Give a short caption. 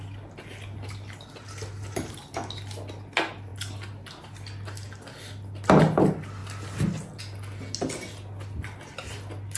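Tableware at a meal: scattered clinks and knocks of dishes and cutlery on metal plates as people eat.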